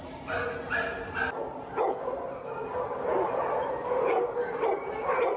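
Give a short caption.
Several shelter dogs barking and yipping over one another in the kennels.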